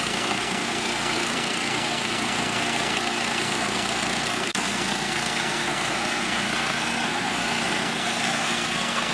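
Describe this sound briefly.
Portable bandsaw mill's 9.5-horsepower gas engine running steadily under load as the blade cuts along a log.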